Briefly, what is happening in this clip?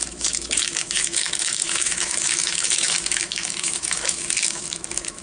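Hockey card pack wrapper being torn open and crinkled by hand. A few separate crackles come first.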